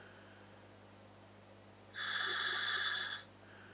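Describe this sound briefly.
Breathing through a scuba regulator by way of a Dräger full-face mask.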